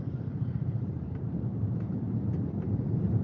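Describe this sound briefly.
Slow stop-and-go city traffic heard from inside a car.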